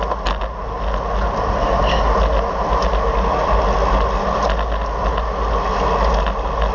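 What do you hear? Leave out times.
Steady wind buffeting on the microphone of a camera riding on a racing bicycle at speed, with road and tyre noise underneath.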